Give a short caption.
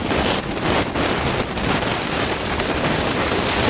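Strong gusty wind buffeting the microphone, over the rumble of a freight train's cars rolling past on the rails.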